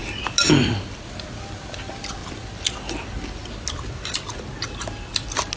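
Person chewing a mouthful of sweet corn kernels soaked in milk, with scattered sharp clicks of a metal spoon against a glass bowl, the loudest about half a second in.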